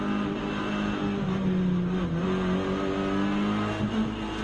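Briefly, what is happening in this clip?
Racing car's engine heard from inside the cockpit under hard driving.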